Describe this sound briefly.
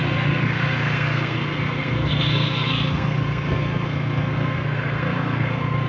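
Motorcycle engine running steadily with wind and road noise while riding.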